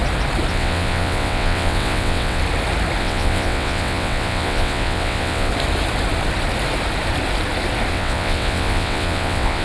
The sound of water, Sony PCM D50 + Soundman OKM II
Taoyuan City, Taoyuan County, Taiwan, 11 September 2013